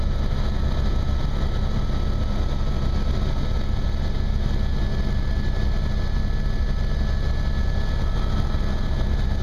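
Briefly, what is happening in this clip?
Helicopter in steady flight heard from inside the cabin: a loud, unchanging drone of engine and rotor, with a thin steady high tone above it.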